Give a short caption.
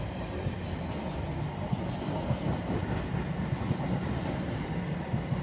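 Train of empty container flat wagons rolling through at speed: a steady rumble of steel wheels on the rails.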